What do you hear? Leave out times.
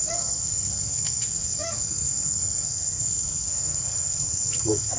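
Steady high-pitched drone of insects.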